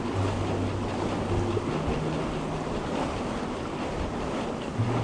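Water rushing and splashing along a sailboat's hull and through its foaming wake as the boat moves under way.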